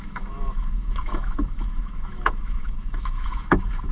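Wet fishing net being hauled hand over hand into an outrigger canoe, water splashing and streaming off the mesh with a few sharp slaps and knocks against the hull, over a steady low rumble.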